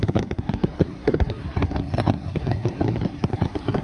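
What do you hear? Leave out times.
Fireworks going off.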